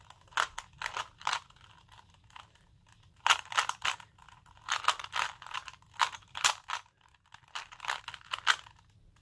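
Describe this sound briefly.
A plastic 3x3 Rubik's cube being turned quickly by hand.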